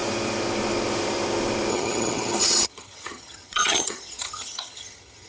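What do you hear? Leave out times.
Jeweller's gas torch hissing steadily.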